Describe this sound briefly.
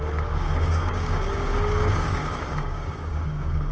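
Car driven briskly around a track, heard from a camera mounted outside on the door: continuous engine and road noise under a heavy low rumble, with a few short squeals.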